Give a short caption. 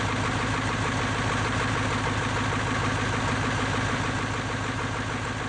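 Ford F-350's 7.3-litre Power Stroke turbo-diesel V8 idling steadily.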